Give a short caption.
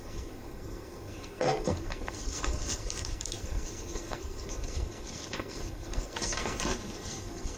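Paper being handled and pressed down by hand on a table.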